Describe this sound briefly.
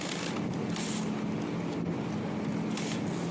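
Corded electric screwdriver driving screws into a hologram fan's LED strip arms, in several short bursts, over a steady low hum.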